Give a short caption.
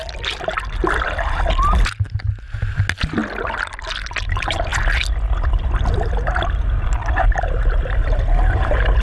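Gurgling, rushing water heard from an action camera held underwater in the sea.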